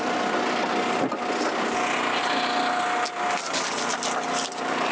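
Oversized red oak round being forced through an Eastonmade commercial log splitter's box wedge, the wood cracking and splintering with several sharp cracks. Behind it the splitter's power unit runs with a steady whine.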